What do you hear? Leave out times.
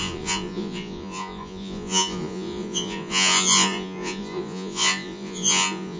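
Hand-cranked cast-iron coffee huller being turned, with a steady low hum and continuous rattling and clicking of coffee beans through the mechanism and into a steel bowl.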